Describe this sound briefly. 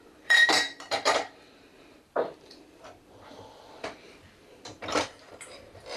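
Glasses and ceramic mugs clinking and knocking against each other and the dishwasher's wire rack as they are handled. The clinks are scattered.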